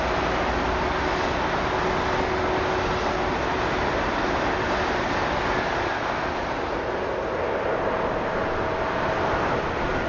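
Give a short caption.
Steady jet engine noise of airliners taxiing: a broad, continuous rumble with faint steady tones that come and go.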